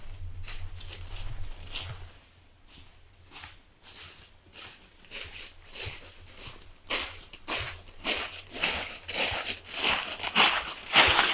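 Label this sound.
rustling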